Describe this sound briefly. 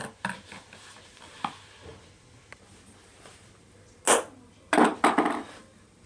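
Ping pong balls bouncing and landing in plastic wastepaper bins.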